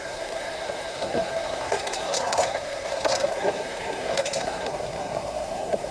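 Car engine and road noise heard inside the cabin while driving slowly, with a few scattered light clicks and rattles. The engine note drops away about four and a half seconds in.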